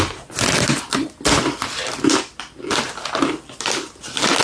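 Crinkling of potato chip bags being handled, mixed with crunching of kettle-cooked potato chips, coming in short crackly spells with brief pauses between them.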